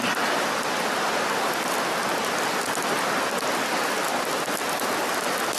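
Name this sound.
campfire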